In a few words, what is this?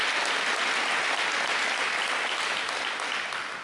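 applause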